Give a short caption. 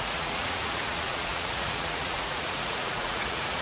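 Steady rain falling during a thunderstorm.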